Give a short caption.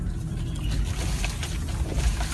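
A BMW's engine running at low speed on a rough dirt track, heard from inside the cabin, with branches and leaves brushing and scraping along the car at times.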